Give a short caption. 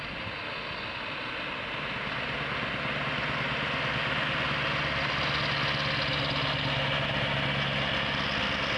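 Scania V8 diesel truck hauling a container trailer driving past.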